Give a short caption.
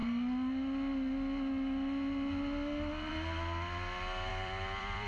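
Racing motorcycle engine heard from onboard at full throttle.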